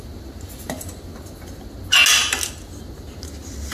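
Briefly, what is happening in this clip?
Light metal clicks and clinks of small valve-train parts being fitted by hand on a Briggs & Stratton overhead-valve cylinder head.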